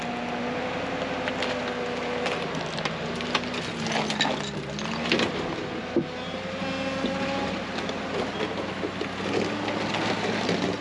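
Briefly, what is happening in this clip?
Land Rover Discovery 2's engine working at low speed over rough rock, its pitch rising and falling with the throttle, with many sharp knocks and clicks.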